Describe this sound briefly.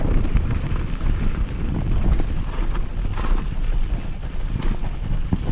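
Wind buffeting the action camera's microphone over the rumble of a Cube Stereo 160 full-suspension mountain bike's tyres on a dirt and gravel trail, with frequent clicks and rattles from the bike over bumps.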